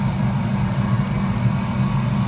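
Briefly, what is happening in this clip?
Steady low machine hum from a running motor or fan, unchanging throughout.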